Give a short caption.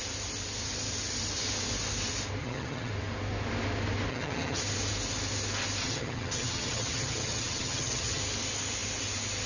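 Anest Iwata LPH-80 gravity-feed spray gun hissing steadily as it sprays clear coat over base coat.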